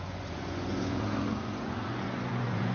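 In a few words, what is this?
car engine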